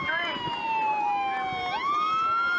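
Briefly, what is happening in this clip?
Police siren wailing in one long slow sweep.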